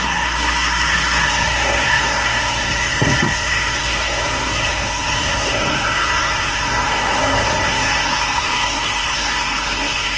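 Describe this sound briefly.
Bench grinder running with a steady hum while a steel mower blade is pressed against the grinding wheel to sharpen its edge.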